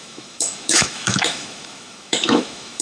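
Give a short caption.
A string of about ten short, sharp clicks at uneven spacing from a computer mouse and keyboard, with quiet between them.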